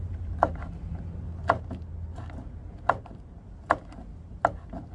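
Chef's knife chopping a hot pepper on a wooden cutting board: about five sharp knocks of the blade against the board, spaced roughly a second apart.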